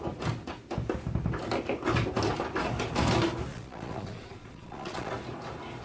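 VCR taking in a VHS cassette and threading the tape: a run of mechanical clicks and clunks with a louder clunk about three seconds in, then faint steady running as it plays. With a stray metal piece removed from inside, the mechanism sounds better and no longer chews the tape.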